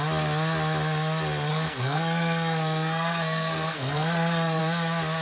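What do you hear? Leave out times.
Small two-stroke New West 628 chainsaw at full throttle cutting into a sengon trunk, its engine pitch wavering as the chain bites into the wood.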